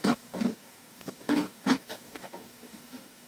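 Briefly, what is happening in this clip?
Aluminium side panel of a 2008 Mac Pro tower being fitted back onto the case: metal scraping and rubbing with a series of sharp clicks and knocks.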